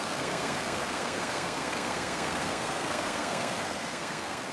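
Creek water rushing steadily over a rock ledge and down a whitewater chute.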